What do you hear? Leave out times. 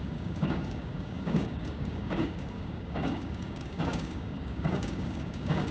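KiHa 75 diesel railcar running at speed, heard from inside the lead car.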